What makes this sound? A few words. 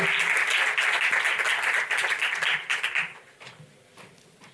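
audience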